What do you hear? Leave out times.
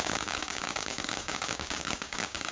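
Ground fountain firework spraying sparks.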